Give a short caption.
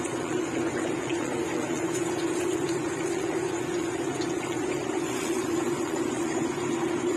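A large steel pot of chicken stew boiling hard, with a steady low rushing hum and a few sharp clinks of a metal spatula against the pot.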